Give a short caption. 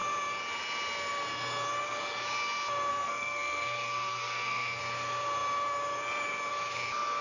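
Makita rotary polisher with a blue foam pad buffing ultra fine machine polish into fresh clear coat, the final polishing step.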